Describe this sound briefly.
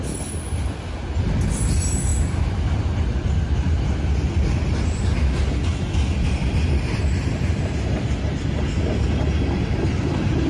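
BNSF manifest freight train's cars (autoracks.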